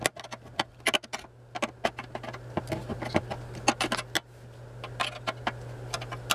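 Sealed steel ammunition tin being cut open along the edge of its lid with a handheld opener: a quick, irregular run of metallic clicks and crunches as the blade bites through the thin sheet steel.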